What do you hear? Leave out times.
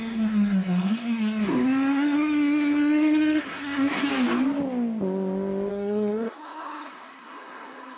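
Honda Civic Type R rally car's engine driven hard on a tarmac rally stage. The revs rise, drop back and climb again many times through gear changes and lifts for corners.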